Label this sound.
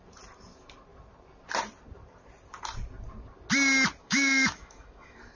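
pencil case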